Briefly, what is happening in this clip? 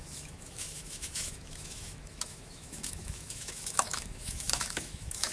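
Clumps of wet sand crumbled and squeezed by hand, with scattered crackles and soft splashes as the sand drops into water, over a low steady rumble.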